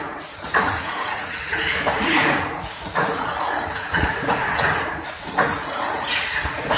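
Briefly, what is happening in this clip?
Automatic standing-pouch packing machine running: continuous mechanical clatter under a steady high hiss.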